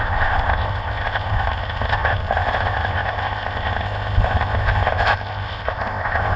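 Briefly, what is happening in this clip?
Mountain bike rolling over rocky, gravelly singletrack, heard through a handlebar-mounted camera: the knobby tyre crunching on loose stones, with frequent small rattles and clicks from the bike, over a steady low rumble.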